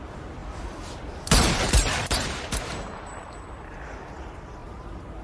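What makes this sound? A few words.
gunfire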